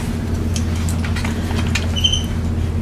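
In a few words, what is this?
monkey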